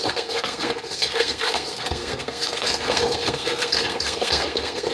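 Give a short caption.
A wire whisk beating thick batter fast and hard in a stainless steel mixing bowl, with a dense run of scraping and clicking against the steel.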